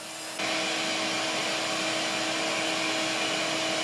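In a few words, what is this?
rotary tool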